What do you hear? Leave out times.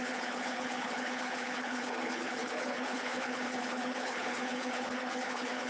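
Centre lathe running steadily with its spindle turning during knurling, the knurl wheels pressed into the spinning workpiece; an even mechanical hum that holds one pitch throughout.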